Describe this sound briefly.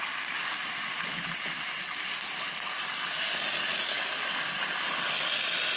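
Steady hiss of a campfire with a small metal pot of water on the boil, with a few sharp clicks.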